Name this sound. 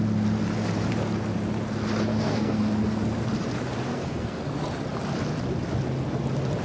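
boat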